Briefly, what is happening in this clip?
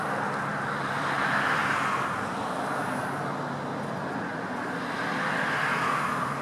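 Road traffic noise.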